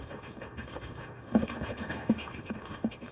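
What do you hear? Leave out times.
A pen scratching and rubbing on paper in short strokes while drawing, with a few light taps.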